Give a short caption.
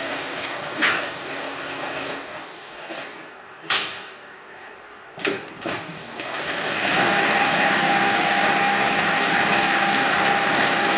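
Hightex 72600PLK programmable heavy-duty pattern sewing machine stitching thick sling webbing.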